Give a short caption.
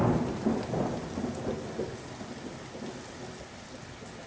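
Thunderstorm: thunder claps and rumbles over heavy rain.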